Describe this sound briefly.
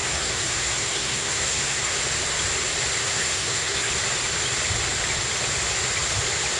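Steady rushing of a river's current.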